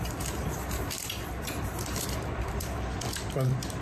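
Someone chewing a sticky, caramel-like candy: scattered small wet clicks from the mouth over a low rumble.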